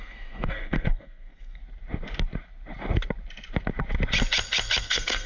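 Airsoft rifle firing a full-auto burst: a fast, even string of sharp cracks, about ten a second, starting near the end. Before it, scattered irregular clicks and knocks.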